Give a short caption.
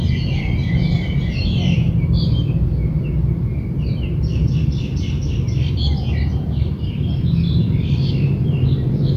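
Small birds twittering in the trees in quick runs of short, high chirps, with brief pauses between runs, over a steady low background hum.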